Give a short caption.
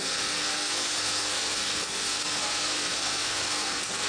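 Automatic bottle filling, plugging and capping machine running: a steady mechanical hiss and hum.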